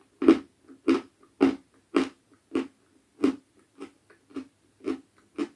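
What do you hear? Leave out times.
A person chewing and crunching a piece of edible chalk ('Jasmine' chalk) with the mouth close to the microphone.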